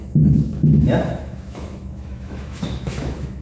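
A man says a couple of short words about half a second and half a second in. Fainter scuffs of shoes on a gym floor follow as he steps through the form.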